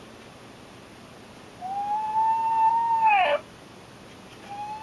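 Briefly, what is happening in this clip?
Tabby cat meowing over and over.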